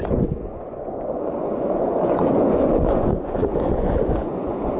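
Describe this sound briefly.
Whitewater waves rushing and splashing around a sea kayak as it is paddled through a rapid, with wind buffeting the microphone.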